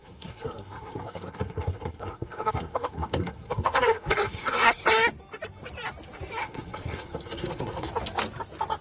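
A truckload of Cornish Cross meat chickens clucking and squawking as they are grabbed and handled, with loud calls about three and a half to five and a half seconds in. Their feet and wings scuffle on the ribbed plastic truck-bed liner throughout.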